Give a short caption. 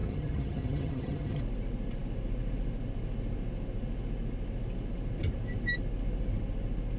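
Steady low hum of the Toyota Sienna van idling, heard inside the cabin.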